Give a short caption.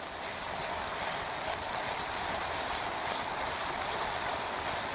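Chopped chillies, tomato, shallots, garlic and spring onion sizzling in hot oil in a cast-iron skillet over a wood fire: a steady hiss.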